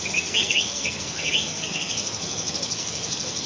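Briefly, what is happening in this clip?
Dry-season tropical stream ambience: a steady, high-pitched chorus of cicadas with scattered bursts of short chirping bird calls and an occasional brief whistle, over a faint flow of stream water.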